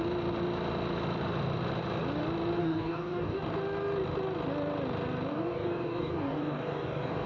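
Small scooter engine running on the move, with steady wind and road rumble on the microphone. A tone that steps up and down in pitch sits over it throughout.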